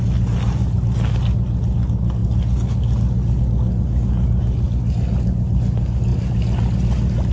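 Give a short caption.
A steady low rumble that does not let up, with faint small scrapes and knocks now and then.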